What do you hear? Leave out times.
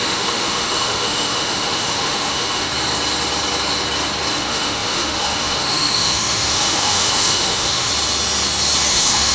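Table saw running steadily.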